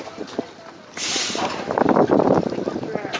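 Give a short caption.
Small excursion train running on the rails and moving away, a steady rumble of engine and wheels with faint whining tones that slowly fades.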